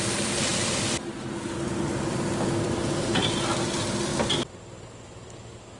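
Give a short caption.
Pork and carrot stir-frying in a wok with a steady sizzle.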